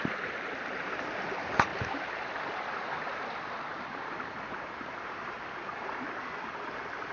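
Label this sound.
stream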